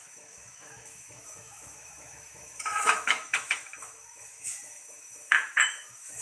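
Kitchen dishes and utensils clinking and knocking: a quick run of clinks about three seconds in, a lighter knock a little later, and two sharp clinks near the end.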